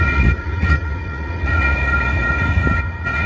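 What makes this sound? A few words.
crossing bell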